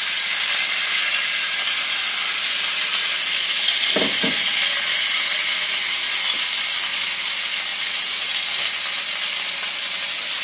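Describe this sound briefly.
Cut-up potatoes frying in hot grease in a cast-iron skillet: a loud sizzle that starts suddenly as they hit the pan and goes on steadily.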